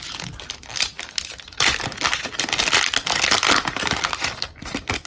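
Foil-lined trading card booster pack wrapper being torn open and crinkled as the cards are pulled out, a dense irregular crackle that grows loudest from about two seconds in.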